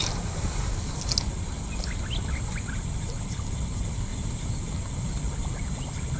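Wind rumbling on the microphone under a steady high insect drone, with two sharp clicks about a second apart near the start and a few faint short chirps.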